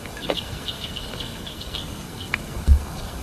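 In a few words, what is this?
birds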